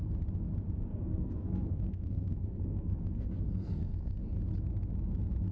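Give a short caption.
Car driving at a steady speed on a snow-covered road, heard from inside the cabin: a low, even rumble of engine and tyres.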